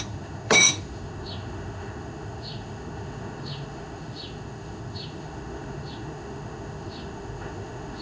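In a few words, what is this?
drip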